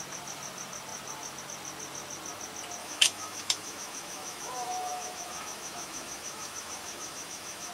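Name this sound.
craft knife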